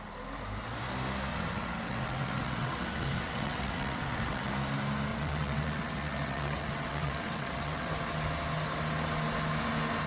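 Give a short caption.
A class 153 diesel multiple unit's underfloor diesel engine running steadily.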